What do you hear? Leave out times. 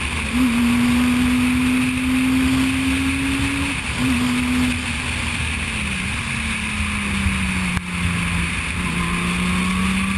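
Reynard single-seater's 3.5-litre V6 engine driven hard on track.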